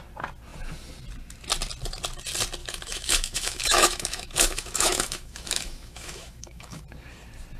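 The plastic-foil wrapper of a Topps Chrome jumbo baseball card pack being torn open and crinkled by gloved hands: a run of crackling rips from about one and a half seconds in until about five and a half seconds in.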